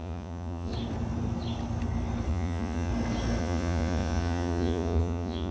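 Outdoor central air-conditioner condenser running: a steady hum over a low fan rumble, growing a little louder toward the middle. A bird chirps repeatedly, a short high note about once a second.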